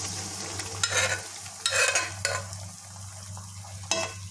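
Cooked greens and moong dal poured into hot oil in an iron kadai, sizzling at first, then a steel ladle stirring and scraping against the pan in four or five short strokes.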